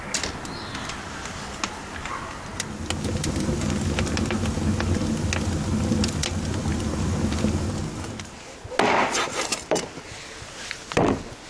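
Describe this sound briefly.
Large kitchen knife chopping and scoring fish on a wooden cutting board: sharp knocks in three clusters of a few strikes each, with quieter cutting between.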